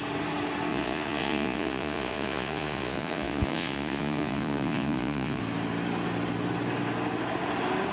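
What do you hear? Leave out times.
Caterpillar 320D2 hydraulic excavator's diesel engine running steadily.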